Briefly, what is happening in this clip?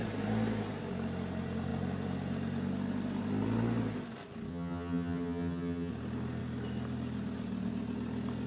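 A four-wheel drive's engine revving up and down as the vehicle crawls over rocks.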